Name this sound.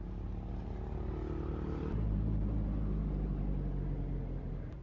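road traffic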